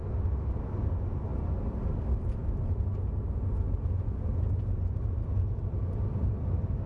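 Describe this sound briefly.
Porsche sports car engine heard from inside the cabin under hard acceleration on a race track.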